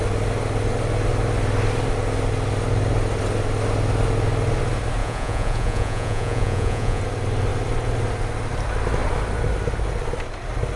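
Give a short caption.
Moto Guzzi V7's air-cooled transverse V-twin heard from the rider's seat while riding, its engine note rising and falling with throttle and gear changes.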